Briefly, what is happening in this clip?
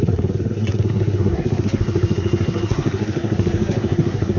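Suzuki motorcycle's engine running at low speed through an aftermarket Hi Speed open-spec muffler, a steady pulsing exhaust note.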